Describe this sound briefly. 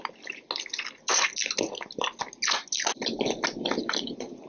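Close-miked biting and chewing of fried chicken wings: irregular crunching and wet mouth noises.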